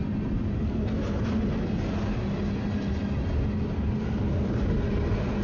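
Double-stack container freight train rolling past close by: a steady rumble of the well cars' wheels on the rails, with occasional faint wheel clicks.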